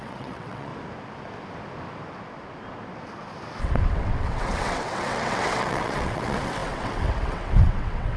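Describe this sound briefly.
Wind gusting against the microphone over the steady wash of choppy lake waves.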